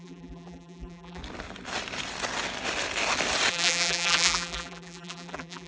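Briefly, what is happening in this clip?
Packaging being handled close up.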